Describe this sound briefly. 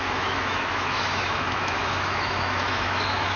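Steady hum of a honeybee colony from an open top bar hive, even and unbroken.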